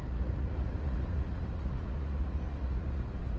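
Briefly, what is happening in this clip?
Steady road traffic noise from cars queued at a railroad grade crossing beginning to move off as the gates lift, with a low rumble throughout.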